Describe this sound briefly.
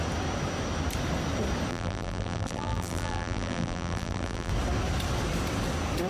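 Steady rumble of a moving train car heard from inside the car, with a few faint clicks and a brief snatch of a voice in the background.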